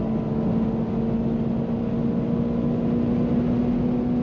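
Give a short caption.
Subaru BRZ's tuned flat-four engine, with a catless exhaust and unequal-length header, heard from inside the cabin while running hard at high revs on track.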